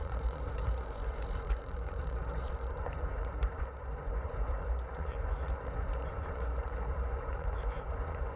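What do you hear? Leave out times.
Wind buffeting the microphone of a handlebar-mounted camera on a moving bicycle, a steady heavy rumble, with tyre noise on asphalt and scattered small clicks.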